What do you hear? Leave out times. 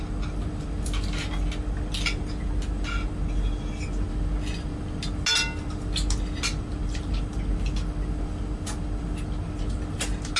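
Forks and spoons clinking and scraping against plates and bowls during a meal, in scattered short clicks.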